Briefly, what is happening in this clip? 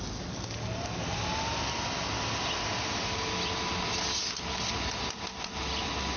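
Canon photocopier being handled.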